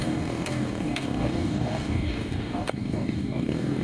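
Small gasoline two-stroke engine (DLE-35) of a radio-controlled scale model plane, droning steadily while the plane flies high overhead. Sharp clicks come about twice a second in the first second and a half, and once more near three seconds.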